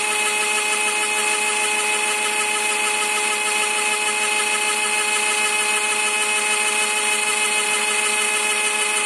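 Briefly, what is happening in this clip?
Spindle of a homemade four-axis CNC machine running with a steady, unchanging whine as a 6 mm two-flute flat end mill cuts a wooden sphere turning on the rotary axis.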